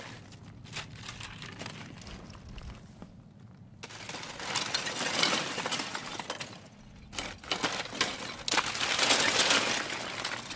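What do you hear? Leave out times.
Candle ice crumbling, its long needle-like crystals clinking and crackling together like glass in several rushes.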